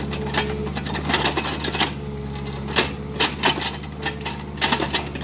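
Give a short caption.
Kubota mini excavator's diesel engine running steadily under work, with frequent sharp knocks and cracks from the machine working through brush and trees.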